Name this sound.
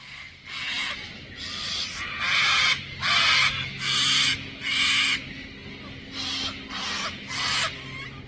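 bird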